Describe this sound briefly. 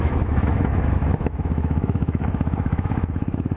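Yamaha XT 660Z Ténéré's single-cylinder four-stroke engine running under way on a dirt road.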